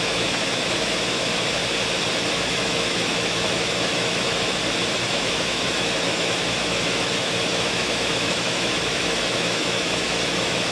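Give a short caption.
Ninja countertop blender running steadily, blending a green smoothie of frozen strawberries, lemon, spinach, arugula and almond milk: an even whirring rush with a steady hum under it.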